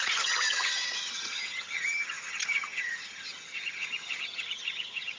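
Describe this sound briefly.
Songbirds singing, with two louder bursts of rapid chirping trills, over a faint run of short low calls. A few sharp clicks stand out.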